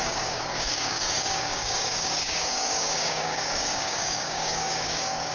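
Foam cannon on a Kränzle 1122 TST pressure washer spraying snow foam onto car paint: a steady spraying hiss that swells and dips as the spray is swept over the car, with a low steady hum beneath. It cuts off suddenly near the end as the trigger is released.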